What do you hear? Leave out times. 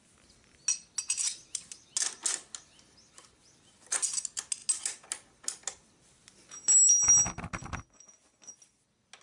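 Bursts of small metallic clicks and clinks from tools and drive-chain hardware being handled at a motorcycle's rear axle and chain adjuster.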